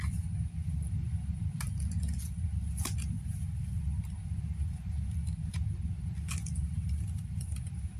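Kittens' claws clicking and scraping on a woven bamboo basket as they wrestle: scattered light clicks, thickest about one and a half to two and a half seconds in and again near the end, over a steady low rumble.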